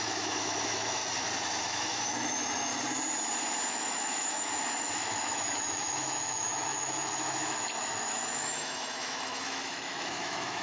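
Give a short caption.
Tatra 815 6x6 trial truck's diesel engine working hard under load, its pitch shifting with the throttle.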